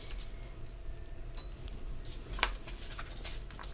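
Scattered light clicks and taps of pens and paper being handled on a desk.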